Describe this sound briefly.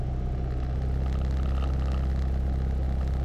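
Piper PA-28's piston engine and propeller droning steadily in cruise flight, heard inside the cockpit.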